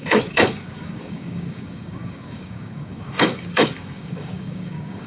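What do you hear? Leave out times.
Bursts of sharp hand-tool blows on wood, several quick strikes in a row.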